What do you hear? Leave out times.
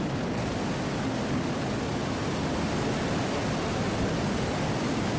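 Waterfall pouring into a rock pool, a steady, even rush of falling water.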